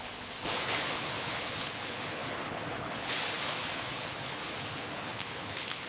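Steady loud hissing rush of a CNC cutting torch cutting steel plate, jumping louder about half a second in, with a few sharp crackles of flying sparks.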